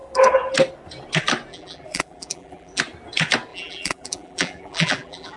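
Computer keyboard keystrokes: single sharp key clicks at uneven spacing, about two a second, as text is copied and pasted into a code editor.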